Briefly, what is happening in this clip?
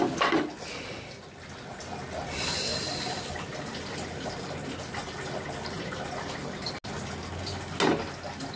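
Raw mutton pieces tipped from a plate into a pan of hot oil and fried onions, over a steady frying hiss.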